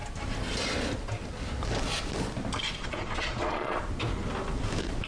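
Small plastic clicks and rustles from front-panel connector leads being handled and pushed onto a motherboard's pin header, with a few sharp ticks spread irregularly through it.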